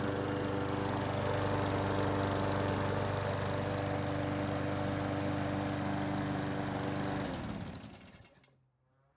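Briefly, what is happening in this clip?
Gas push lawn mower engine catching on the pull start and running at a steady speed on a test run after repair.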